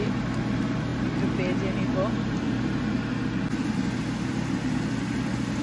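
Breaded chicken strips shallow-frying in hot oil in a pan, over a steady low hum.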